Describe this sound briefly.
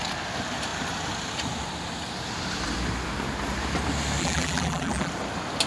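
Road traffic: cars driving over the level crossing.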